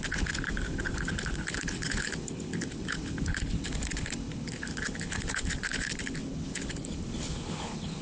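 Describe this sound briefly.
Fishing reel being cranked to bring in a hooked grouper.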